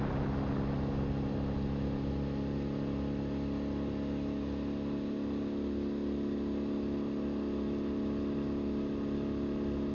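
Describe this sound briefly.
Small boat's outboard motor running at a steady speed, with wind on the microphone.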